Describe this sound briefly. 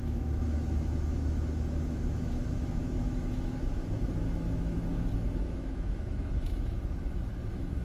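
Motorcycle engine running steadily while riding, with wind and road rumble; its note rises and falls gently as it goes through the bends.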